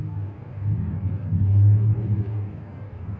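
A low, steady rumbling hum that swells and fades, loudest about one and a half seconds in.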